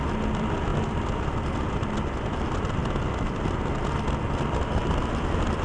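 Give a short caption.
Onboard sound of a radio-controlled model aeroplane in flight: a steady rush of wind and engine noise, with the engine's note drifting slightly in pitch.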